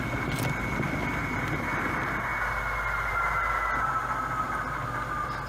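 HO scale model train running slowly along the track: a faint, steady motor whine that slides a little lower in pitch in the second half, over the hum of the rolling wheels, with a couple of light clicks about half a second in.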